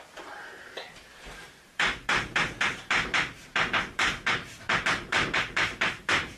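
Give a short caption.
Chalk writing on a blackboard.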